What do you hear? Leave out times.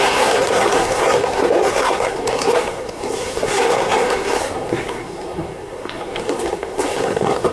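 Plastic snack packaging crinkling and rustling in irregular bursts as food is packed into a lunch bag.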